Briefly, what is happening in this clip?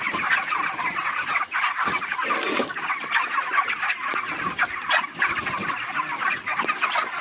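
A large flock of white broiler chickens clucking and peeping in a continuous, overlapping chatter.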